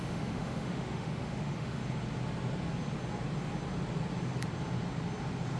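Steady low hum of a building's air-conditioning and ventilation, even throughout, with a single faint tick about four and a half seconds in.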